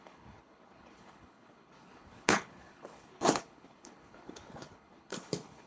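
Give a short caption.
A cardboard shipping box being opened by hand, a key dragged through its packing tape.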